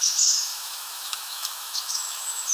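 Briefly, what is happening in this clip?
Birds chirping and calling over a steady hiss of outdoor background noise.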